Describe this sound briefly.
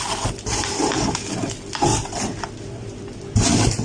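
Handling sounds of opening a cardboard box: taps and clicks from a hobby craft knife.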